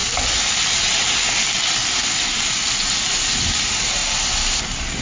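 Chopped onion, carrot, corn and tomato sizzling steadily in hot oil and ghee in a nonstick frying pan, with a couple of faint spatula taps near the start; the sizzle eases slightly near the end.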